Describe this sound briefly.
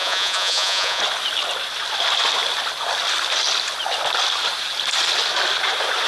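Water splashing and sloshing around a herd of Cape buffalo wading and drinking at a waterhole, in short irregular bursts over a steady high hiss.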